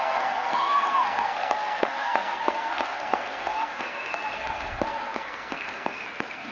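Audience applauding with some cheering voices, the clapping slowly dying down.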